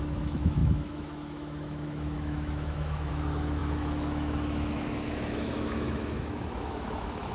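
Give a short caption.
Outdoor heat pump units running: a steady compressor hum with low tones under the whoosh of the condenser fan.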